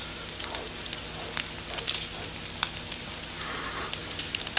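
Pork belly sizzling on a hot flat grill pan: a steady hiss with frequent small pops and crackles of spitting fat.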